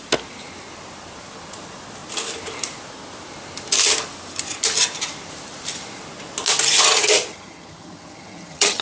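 A metal head gasket clicking and tapping against the head studs and the RB26 engine block as it is lowered over the studs and pressed flat onto the deck. The clicks are scattered, with a longer scraping rattle about seven seconds in.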